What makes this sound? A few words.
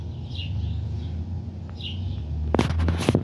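bird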